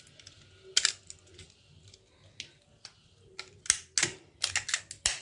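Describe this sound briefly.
Plastic housing and parts of a Nokia 1209 phone being pried apart and handled with a thin metal pry tool: an irregular run of clicks, snaps and scraping.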